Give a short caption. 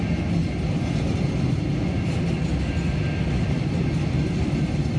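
Empty freight wagons of a train rolling past close by: a loud, steady rumble of steel wheels on rail.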